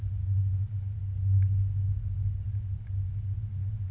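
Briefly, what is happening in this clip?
Loud, steady low rumble heard from a moving chairlift chair.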